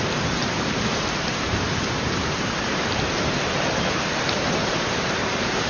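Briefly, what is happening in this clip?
Wind buffeting the camera microphone: a steady low rumbling hiss.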